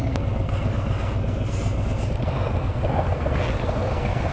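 Motorcycle engine running steadily at low road speed on a dirt road: a continuous low rumble.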